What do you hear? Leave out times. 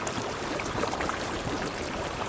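Rocky mountain stream spilling between boulders into a pool, a steady rush of splashing, flowing water.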